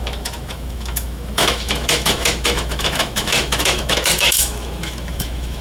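Graphics card retaining screws being backed out of the case's rear bracket with a screwdriver and handled: a run of sharp, irregular clicks, faint at first, then louder and denser from about one to four and a half seconds in.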